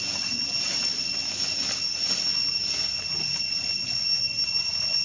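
Steady, high-pitched drone of cicadas: two even tones held throughout, with a pulsing hiss above them.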